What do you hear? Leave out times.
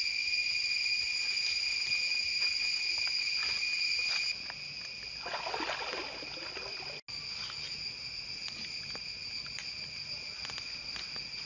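Steady high-pitched insect chorus in the forest.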